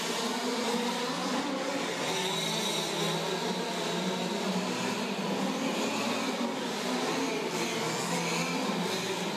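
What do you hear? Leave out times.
Several large-scale RC off-road cars with small two-stroke petrol engines racing together, their engines revving up and down continuously with many overlapping, shifting pitches.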